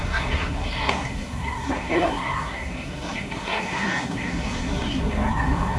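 Young girls' voices calling and chattering across a softball field, high-pitched and scattered, over a low rumble. There is one sharp knock about a second in.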